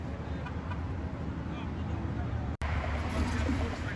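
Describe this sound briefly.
Many stopped cars idling with a steady low rumble, with the voices of a crowd gathered among them.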